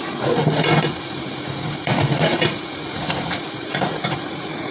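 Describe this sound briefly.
Steel ladle clinking against a steel pot of boiling milk tea, with sharp knocks in three short groups as the chai is stirred and ladled back into the pot. A steady high chirring of crickets runs underneath.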